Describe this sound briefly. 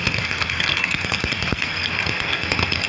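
Stick (shielded metal arc) welding on steel: the electrode's arc crackles and sizzles steadily.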